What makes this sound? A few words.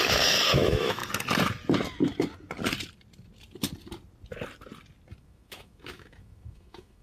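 toy train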